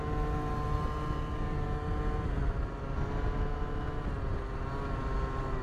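MBK Booster Spirit 50 cc two-stroke scooter engine held at steady high revs while riding, its pitch dipping slightly about halfway and wavering near the end. Wind rushes over the helmet-mounted microphone underneath.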